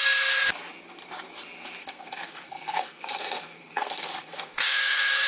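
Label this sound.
angle grinder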